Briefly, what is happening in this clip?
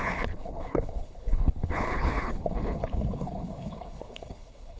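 Muffled underwater noise heard through a GoPro's waterproof housing.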